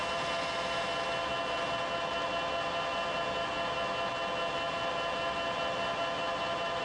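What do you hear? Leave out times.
Lathe running and taking a facing cut across a spinning poly pump diffuser: a steady whine made of several held tones, with no change in pitch or level.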